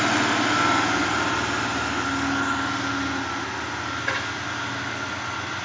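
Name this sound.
truck engine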